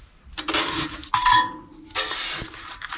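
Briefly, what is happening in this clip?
Split firewood logs being loaded into a small steel wood stove's firebox, knocking and scraping against the metal.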